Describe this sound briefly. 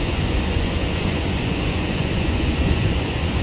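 Jet engines of a twin-engine widebody airliner at takeoff power, a steady roar that slowly fades as the aircraft rolls away down the runway and climbs out.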